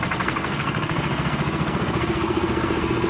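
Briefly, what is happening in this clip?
A concrete mixer's 10 HP diesel engine running steadily with a fast, even beat of firing strokes, belt-driving the mixer.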